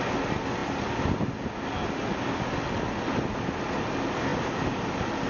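Ultra Heavy Lift Amphibious Connector (UHAC) tracked vehicle running steadily, its engine and tracks working as it crawls over a sandy bank, with wind buffeting the microphone.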